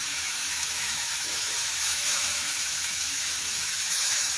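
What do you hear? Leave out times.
Chopped grilled chicken sizzling in a hot metal pan as soy sauce is poured in: a steady frying hiss that slowly dies down.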